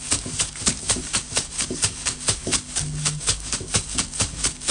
Steps of a Child in Grass
Just someone stepping on grass
Child, feet, foot, footstep, footsteps, grass, run, running, step, steps, walk, walking